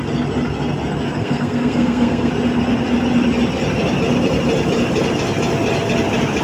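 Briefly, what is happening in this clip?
Diesel-electric locomotive passing slowly at close range.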